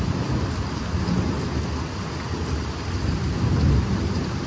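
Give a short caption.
Thunder rumbling over steady rain.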